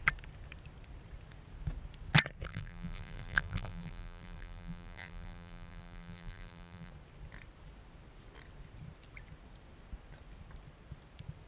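Water sloshing and gurgling around a camera held at or just under the surface beside a boat's hull, with a few sharp knocks, the loudest about two seconds in.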